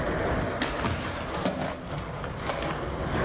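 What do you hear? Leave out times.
Skateboard wheels rolling steadily over smooth concrete.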